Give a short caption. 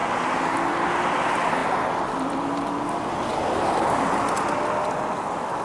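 Road traffic and wind noise.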